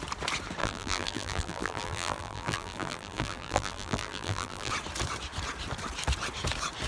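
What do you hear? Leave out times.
Running footfalls of a person and an English bulldog on a dirt trail.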